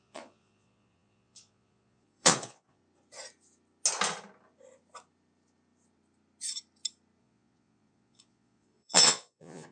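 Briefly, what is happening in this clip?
Wooden workpiece and metal parts handled on a workbench: a series of about a dozen separate knocks and clicks of wood and metal, three of them louder.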